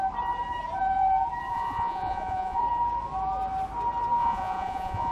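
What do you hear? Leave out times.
Sirens.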